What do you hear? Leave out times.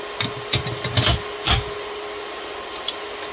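Hot-swap fan modules being pushed and snapped into the fan cage of a Dell DX-720 server: irregular plastic clicks and knocks in several clusters.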